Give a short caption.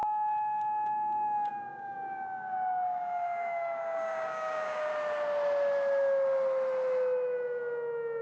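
Federal Signal outdoor tornado warning siren holding a steady tone.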